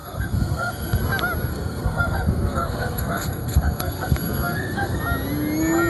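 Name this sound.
birds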